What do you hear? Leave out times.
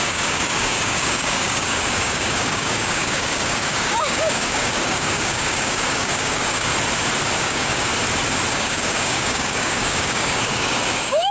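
Waterfall: falling water rushing with a steady, even sound.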